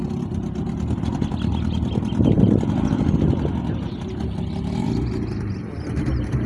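Motor of a small river launch running steadily while the boat is underway, with a brief louder surge about two seconds in.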